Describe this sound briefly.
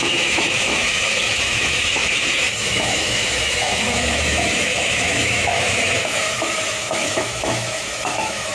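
Baby corn and carrot pieces sizzling as they fry in oil in an open pressure cooker, stirred with a wooden spatula that ticks and scrapes against the pot.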